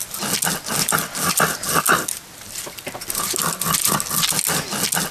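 Stone roller (nora) rubbed back and forth over a flat grinding stone (shil), crushing garlic and cauliflower leaves into a fine paste: a rhythmic gritty scraping at about two strokes a second, softer for a moment near the middle.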